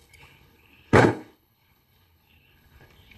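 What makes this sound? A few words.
pliers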